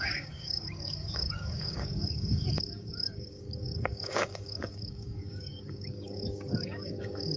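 Insects trilling steadily in the grass, a continuous high-pitched buzz, with one sharp click about halfway through.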